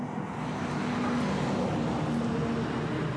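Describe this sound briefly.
A motor vehicle's engine running steadily.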